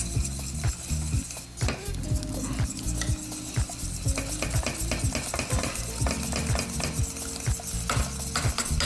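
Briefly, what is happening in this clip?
Wire whisk stirring a thick white cheese sauce in a metal saucepan, with many quick clicks and scrapes as it hits the pan.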